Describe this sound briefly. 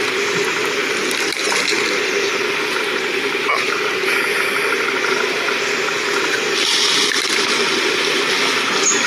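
Dry leaf litter crackling and rustling now and then as macaques shift about on it, over a steady outdoor background hiss.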